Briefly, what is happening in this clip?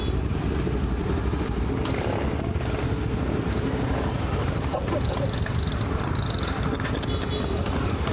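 Several motorcycle engines running close by, a steady rumble.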